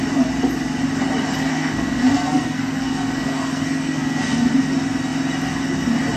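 Steady low motor hum with small bumps in it and a short thump near the end.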